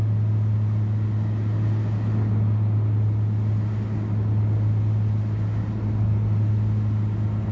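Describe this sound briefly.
BAe Jetstream 32's Garrett TPE331 turboprop engines and propellers at takeoff power, heard from inside the cabin beside the engine: a loud, steady drone with a deep propeller hum, through the takeoff roll and lift-off.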